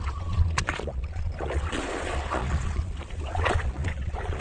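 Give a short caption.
Wind rumbling on the microphone over sea and boat noise aboard a fishing boat, with scattered sharp clicks and knocks.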